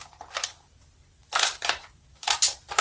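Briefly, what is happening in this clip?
Clear plastic packaging box crackling and clicking as fingernails pry at it to get it open, in a string of short, sharp crackles.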